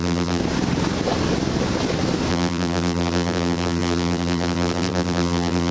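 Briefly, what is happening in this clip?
A boat under way on its motor: a steady low engine hum with water sounds and wind buffeting the microphone.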